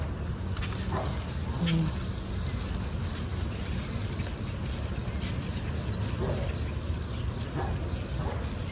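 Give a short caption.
Hand pruning shears snipping yardlong bean stems now and then, with faint rustling of the vines, over a steady low rumble.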